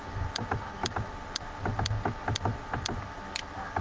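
Computer mouse clicking, sharp single clicks about two a second, over a steady hum.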